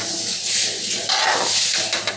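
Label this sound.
frying food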